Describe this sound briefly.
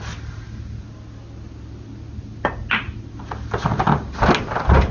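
Snooker balls clicking.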